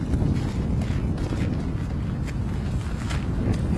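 Two-stroke gasoline engine of a large radio-control model airplane running on the ground with its propeller spinning, buried under heavy wind noise on the microphone.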